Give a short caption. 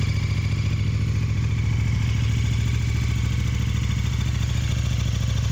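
KTM 1290 Super Duke GT's V-twin engine running steadily at idle, heard through its Akrapovic slip-on silencer.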